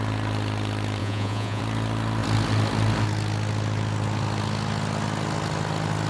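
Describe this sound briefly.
1948 Farmall M tractor's four-cylinder engine running at a steady speed as the tractor drives away through the snow.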